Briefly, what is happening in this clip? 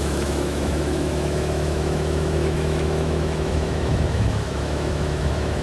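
Motorcycle engine running steadily while riding, with a steady hiss from the tyres on the wet road.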